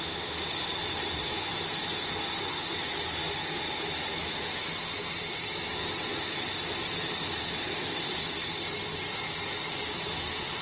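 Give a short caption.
Large vertical bandsaw running and cutting through logs: a loud, continuous machine noise with a steady high whine.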